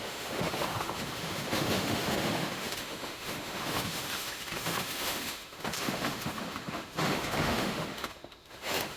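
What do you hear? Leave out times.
Irregular rustling, scraping and knocking of hands-on building work with natural materials.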